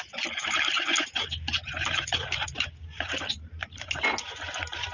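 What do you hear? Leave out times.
Wire whisk beating thin gram-flour (besan) batter in a bowl: rapid, continuous scraping and clicking of the wires against the bowl, breaking off briefly a couple of times.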